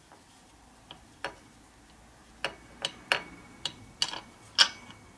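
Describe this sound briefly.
Light, scattered metallic clicks and taps as a gear is slid onto its keyed shaft in an aluminium motorcycle engine case.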